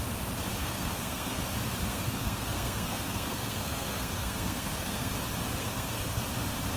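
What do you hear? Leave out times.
A tall waterfall pouring into a pool: a steady, unbroken rush of falling water.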